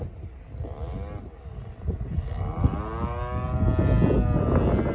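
Model airplane's motor and propeller droning overhead, its pitch swinging up and down as the plane manoeuvres and growing louder in the second half, with wind buffeting the microphone.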